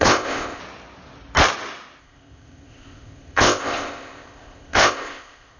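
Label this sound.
pistol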